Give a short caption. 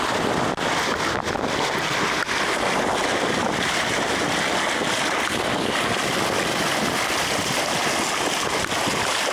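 Steady rush of water along a sailboat's hull as it sails, with wind buffeting the microphone.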